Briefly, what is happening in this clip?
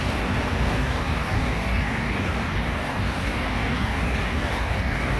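Steady wind and road rumble from riding a bicycle, with traffic noise in the background.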